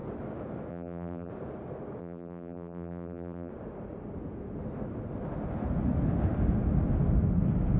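Steady low rumbling noise, growing louder about six seconds in.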